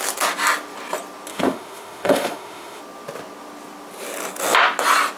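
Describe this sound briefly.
A kitchen knife cutting through raw green squash on a wooden cutting board: several separate cuts with short scraping and knocks of the blade and pieces on the board.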